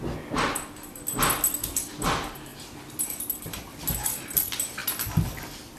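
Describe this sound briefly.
A Newfoundland and a young lab–husky puppy play-wrestling.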